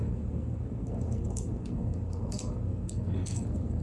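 A few faint, irregular clicks of a chunky gold-tone Cuban link chain necklace, its metal links and clasp clicking as the ends are fitted together at the neck.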